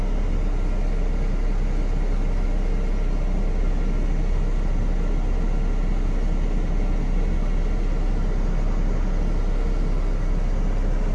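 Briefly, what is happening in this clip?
MAN TGS 26.440 truck's six-cylinder diesel engine idling steadily, heard from inside the cab as an even, deep rumble.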